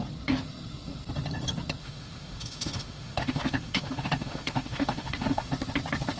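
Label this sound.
frying pan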